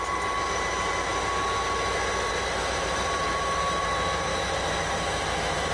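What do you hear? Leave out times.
CSX work train rolling slowly by with its Jordan spreader ditching: steel wheels on rail and the ditcher wing scraping and throwing ballast and dirt along the trackside, with steady high-pitched whining tones over the rumble.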